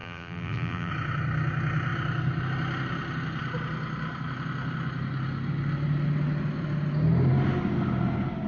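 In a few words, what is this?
tractor engine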